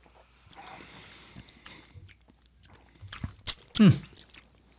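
People sipping a cocktail: a faint slurp, then a click and a short voiced 'mm' that falls in pitch about four seconds in.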